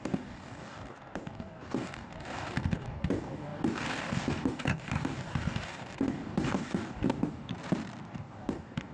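Aerial firework shells bursting in a display, a rapid irregular series of sharp bangs, with a crackling hiss in the middle.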